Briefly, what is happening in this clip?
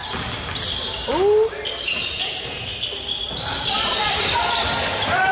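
Basketball game sounds in an echoing gym: a ball dribbled on the hardwood floor, short squeaks from sneakers, and players and spectators calling out.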